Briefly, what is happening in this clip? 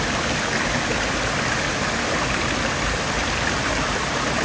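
Rushing water of a small mountain stream cascading over boulders in a steady, loud splashing rush.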